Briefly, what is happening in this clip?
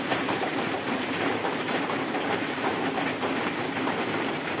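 Heavy rain falling steadily, a dense even hiss packed with fine pattering ticks.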